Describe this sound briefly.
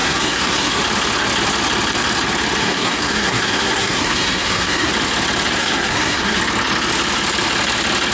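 An engine idling steadily, holding one speed throughout.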